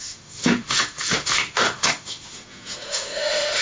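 A tarot card deck being shuffled by hand, faint: a handful of short card slaps in the first half, then a soft rustle of cards near the end.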